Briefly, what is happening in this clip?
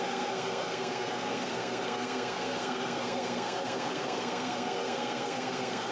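A fan running steadily in the background: a constant hum made of several steady tones over an even hiss.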